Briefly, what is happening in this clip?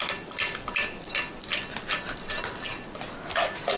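A utensil stirring round in a glass mixing bowl, giving a string of irregular light clinks and scrapes against the glass.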